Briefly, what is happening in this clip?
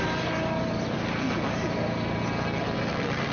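Radio-controlled F3C aerobatic model helicopter flying, its engine and rotor pitch gliding slowly up and down through the manoeuvres.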